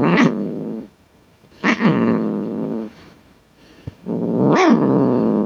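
Domestic cat growling low in three drawn-out bursts of about a second and a half each, each one briefly swelling to a sharper, higher peak.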